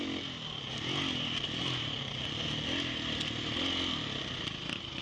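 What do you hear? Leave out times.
Enduro motorcycle being ridden off-road, its engine revving up and down continuously through the gears and throttle changes.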